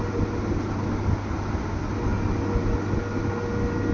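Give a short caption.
Steady background hum and hiss with a low drone and a few faint constant tones, like a running fan or air conditioner; no distinct pencil strokes stand out.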